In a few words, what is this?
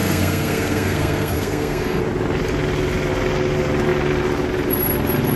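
engine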